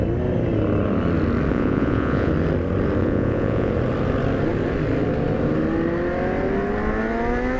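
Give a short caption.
Kawasaki Z900's inline-four engine accelerating through the gears.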